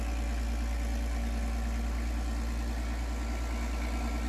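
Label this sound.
forklift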